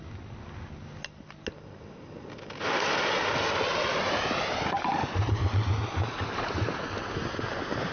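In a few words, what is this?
firework fuse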